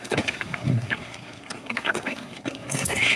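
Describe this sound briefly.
Carrera Hellcat hardtail mountain bike rattling over a rough trail.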